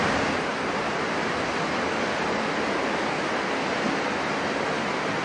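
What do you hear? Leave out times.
Steady wind rushing over a camcorder's microphone.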